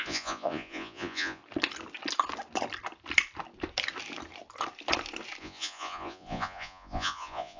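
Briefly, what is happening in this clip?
Mouth sounds of sipping tapioca bubble tea through a straw and chewing the chewy tapioca pearls: a steady run of small wet clicks, smacks and squelches.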